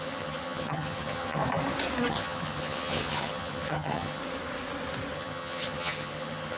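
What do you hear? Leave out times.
Swarm of Africanized honeybees buzzing in a steady hum around a wooden hive box. A few sharp wooden knocks sound as the box is handled and set down.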